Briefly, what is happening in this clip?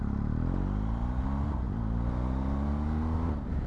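BMW motorcycle engine running under way.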